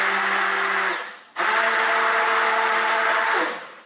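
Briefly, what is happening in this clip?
Electric stick blender running in short pulses in a bucket of cold process soap batter.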